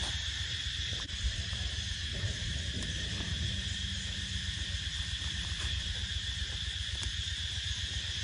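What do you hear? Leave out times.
Steady insect chorus, a continuous high-pitched drone, over a low steady hum, with a few faint small clicks.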